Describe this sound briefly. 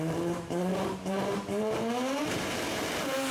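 Mazda RX-7's 13B two-rotor rotary engine at a drag strip.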